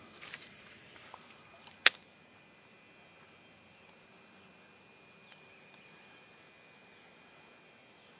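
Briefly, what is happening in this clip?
Cast of a fishing rod.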